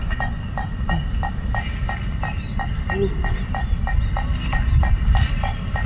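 Fishing reel being cranked to bring in a small hooked fish, ticking steadily about four times a second, with a low wind rumble on the microphone.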